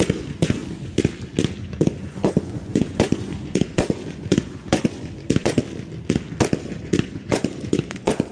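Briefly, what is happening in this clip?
Fireworks display.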